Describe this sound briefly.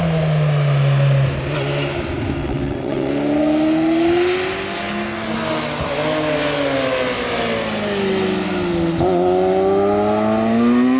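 Sport motorcycle engines revving hard around a race circuit, the engine pitch repeatedly climbing under acceleration and dropping off into the corners.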